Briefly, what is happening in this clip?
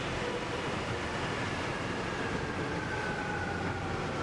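Bombardier Innovia 300 monorail train running along its elevated concrete guideway on rubber tyres: a steady loud running noise.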